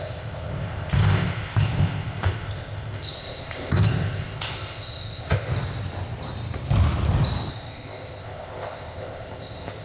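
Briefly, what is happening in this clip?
A futsal ball being kicked and hitting the court, with about a dozen sharp thuds spread irregularly and a short echo after each under the hall roof. Voices and a few brief high squeaks come in between the thuds.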